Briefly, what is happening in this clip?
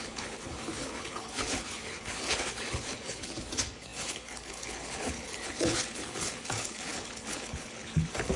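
Thin plastic packaging bags crinkling and rustling as vacuum cleaner parts and a brush attachment are handled and unwrapped, with scattered knocks and scrapes of cardboard and foam packing.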